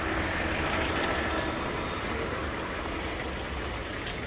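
Street traffic: a steady low rumble of car and truck engines and tyres passing close by, easing a little after the middle.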